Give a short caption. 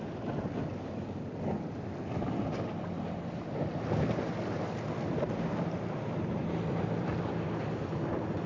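Powerboat engines running at speed as boats pass through choppy water, their hulls slapping and throwing spray, with wind on the microphone.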